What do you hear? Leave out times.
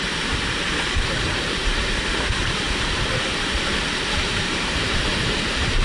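Steady rush of a waterfall and the shallow rocky stream below it, with a few short low thumps.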